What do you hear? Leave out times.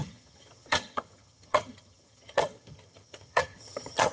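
Steady chopping on wood.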